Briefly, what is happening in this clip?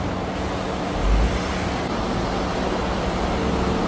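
Ford F-150 pickup engine running at low speed with a steady hum as the truck creeps forward, over road traffic noise.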